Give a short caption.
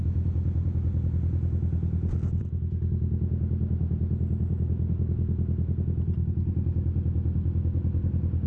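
Kawasaki sport motorcycle engine running steadily at low revs.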